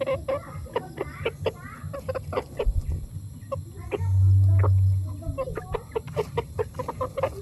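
Chickens clucking softly in short, repeated clucks, several a second, as they peck for termites in the dirt. About four seconds in, a low hum lasts for about a second.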